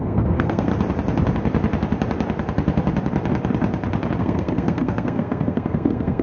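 AH-64 Apache attack helicopter firing its 30 mm chain gun in rapid fire over the sound of its rotor. The firing starts about half a second in and runs for several seconds.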